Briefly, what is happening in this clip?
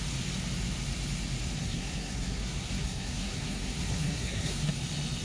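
Steady driving noise heard inside a car cabin on a rain-soaked highway: low engine rumble with the even rush of tyres on the wet road and heavy rain on the car.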